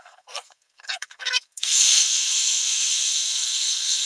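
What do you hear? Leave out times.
Electric heat gun blowing in three spells.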